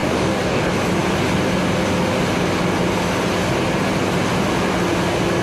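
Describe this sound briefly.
Flour packing machinery running, a steady, loud machine noise with a constant high whine over a low hum.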